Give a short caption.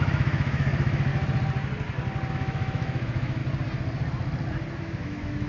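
Road traffic: a motor vehicle engine running close by, with motorcycles and cars passing.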